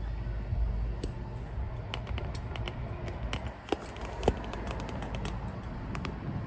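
Irregular light clicks and taps, with two sharper knocks about four and four and a half seconds in, over a low steady rumble.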